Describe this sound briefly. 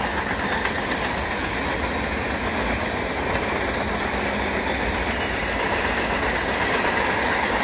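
Long mixed freight train's cars (covered hoppers, centerbeam flatcars, a tank car) rolling past at speed: a steady, loud noise of steel wheels running on the rails.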